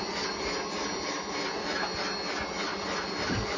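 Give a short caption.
Honeybees buzzing steadily around opened honeycomb frames, with a few light knocks and scrapes from a hand uncapping fork working the comb.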